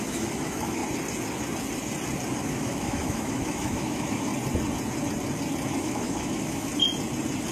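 A steady low rumble of background noise, with one brief faint high chirp about six and a half seconds in.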